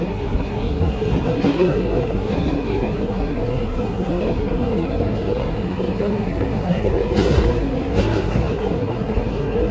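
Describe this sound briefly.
R142A subway train running through a tunnel, heard from inside the front car: a steady rumble with a motor whine that climbs slowly in pitch.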